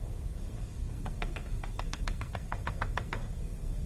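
Chalk tapping against a blackboard while a dashed line is drawn: a quick run of about sixteen short taps, roughly seven a second, starting about a second in and stopping shortly before the end.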